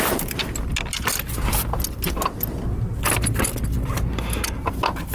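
Hand tools clinking and rattling inside a soft-sided tool bag as a hand rummages through it: scattered light metallic clicks, with a few sharper knocks about half a second in and a quick cluster near the end.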